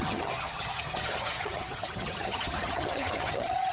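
Shallow forest stream flowing and trickling. About three and a half seconds in, a long clear tone starts and holds, slowly falling in pitch, louder than the water.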